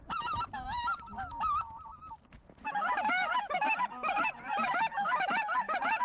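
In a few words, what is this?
goose call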